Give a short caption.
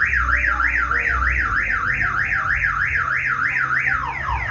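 Car alarm siren going off.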